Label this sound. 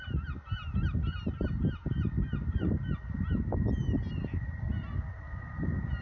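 geese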